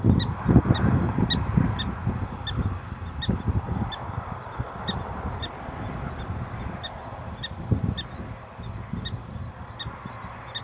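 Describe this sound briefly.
Black-tailed prairie dog barking its alarm call.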